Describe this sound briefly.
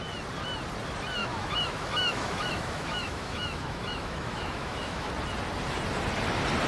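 Sea surf and wind along a rocky shore.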